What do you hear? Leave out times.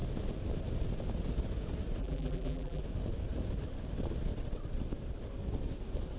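Yamaha Ténéré 250's single-cylinder engine running under way, mixed with heavy wind rush on the microphone.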